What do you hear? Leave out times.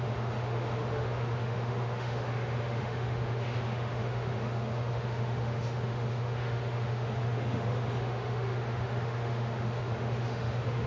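A steady low hum throughout.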